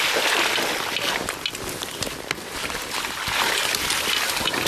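Fatbike rolling through shallow wet snow: a steady rushing hiss from the fat tyres and air movement, broken by frequent sharp clicks and crunches.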